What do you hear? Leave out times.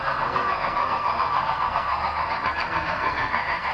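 HO-scale model train running along the track.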